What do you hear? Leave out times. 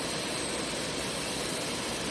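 Loud, steady whine and rush of the machinery powering a Boeing 747's hydraulics during a landing gear retraction test on jacks, echoing in a hangar.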